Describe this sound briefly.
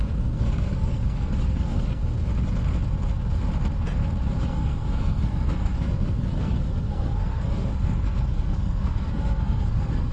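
Steady wind rumble on the microphone and road noise from a bicycle being ridden, with a faint constant whine over it.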